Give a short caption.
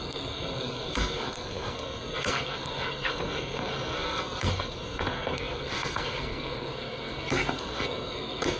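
Handheld heat gun running steadily.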